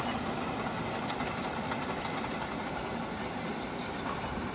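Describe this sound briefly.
Caterpillar D6K2 LGP crawler dozer with its diesel engine running as it drives across gravel, its steel tracks clanking and squeaking. The sound is loud and steady.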